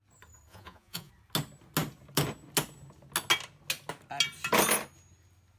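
Metal pump parts and hand tools being handled on a workbench while a Jetmatic pump is taken apart: about a dozen irregular sharp knocks, stopping about four and a half seconds in.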